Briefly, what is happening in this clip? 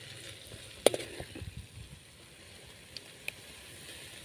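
A steel spoon stirring and scraping a thick tomato chutney mixture in an aluminium kadai over a wood fire, with sharp clicks and scrapes of metal on the pan over a steady frying sizzle.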